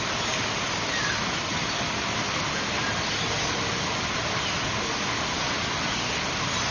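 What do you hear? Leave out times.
Steady, even rushing noise of running water, with faint high chirps now and then.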